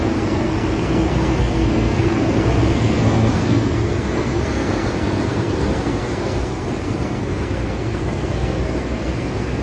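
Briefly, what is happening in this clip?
Renfe Cercanías electric commuter train pulling away on a curved track and receding. A steady whine runs over the rumble.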